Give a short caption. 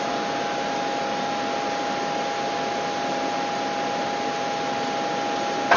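Ficep Excalibur CNC steel-beam drilling line running: a steady mechanical hiss with a constant whine.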